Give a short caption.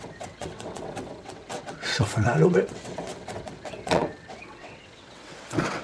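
Brush working oil paint onto an MDF painting board, with scattered short taps and scrapes.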